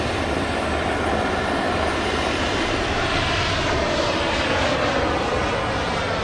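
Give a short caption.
Carbon-fibre jet wing's four mini jet engines running at high thrust, a loud steady jet noise as it takes off vertically and climbs.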